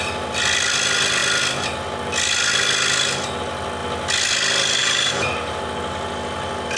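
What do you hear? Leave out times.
DeWalt scroll saw running, its reciprocating blade cutting through thin wood puzzle stock, with the cutting hiss rising and falling as the piece is steered through small relief cuts.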